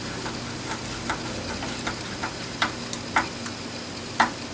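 Small screwdriver turning a tiny screw into the model car's roof frame: faint, sharp clicks at irregular intervals, the loudest a little after four seconds in.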